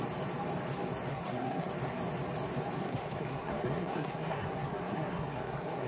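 Laser engraver running while it marks a Cermark test: a steady machine hum and whir.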